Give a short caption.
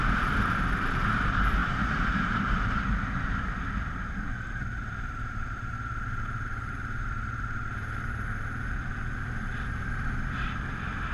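Honda Africa Twin XRV750's V-twin engine running under load on a winding uphill climb, mixed with wind rushing over the microphone. The engine sound swells and eases a few times through the bends.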